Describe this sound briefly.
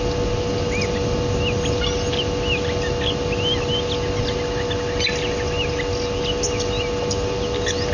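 Wild birds chirping and calling around a waterhole: many short, scattered chirps throughout.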